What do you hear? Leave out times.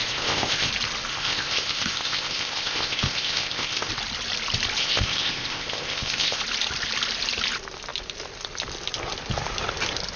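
Rain and trickling water.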